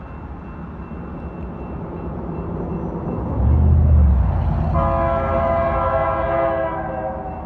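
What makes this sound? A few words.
train horn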